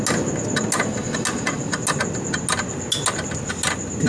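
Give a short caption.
Hand tools working on a car.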